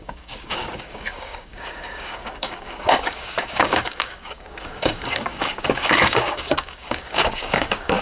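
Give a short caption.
Toy robots and remotes being cut and pulled free of a cardboard box insert: irregular rustling, scraping and clicking of cardboard and plastic ties.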